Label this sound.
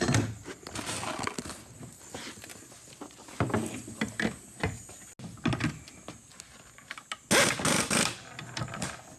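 impact wrench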